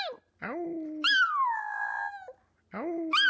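Chihuahua howling like a wolf in long, high-pitched calls that slide down in pitch, three of them, with two shorter, lower-pitched howling calls in between.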